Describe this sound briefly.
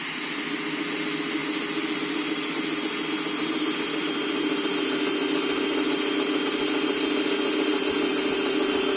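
DeWalt cordless drill driver running at steady speed, boring pilot holes with a countersink bit into a very hard wooden block. There are two long runs.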